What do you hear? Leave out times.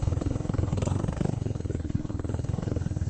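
Dirt bike engine running under load as it is ridden, heard from on the bike, its revs rising and falling over and over, with rattling and clatter from the bike over rough ground.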